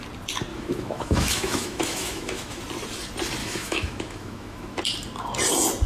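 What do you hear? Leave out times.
Mukbang eating sounds of fatty braised pork belly.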